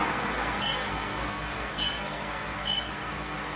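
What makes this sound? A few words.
electric fireplace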